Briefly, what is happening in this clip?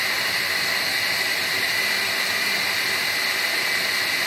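Osterizer countertop blender running steadily at speed, puréeing boiled pumpkin and carrot in their cooking water.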